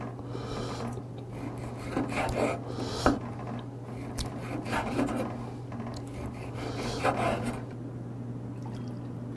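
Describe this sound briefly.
Chef's knife slicing raw beef on a wooden cutting board.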